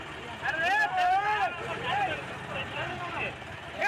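Voices calling out loudly over a tractor engine running steadily.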